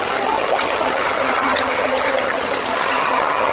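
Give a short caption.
A dog nosing into a steel bowl of rice and starting to eat, with a few soft clicks over a faint, steady hiss-like buzz.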